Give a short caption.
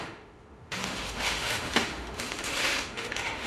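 Flat beam windscreen wiper blades handled on a table.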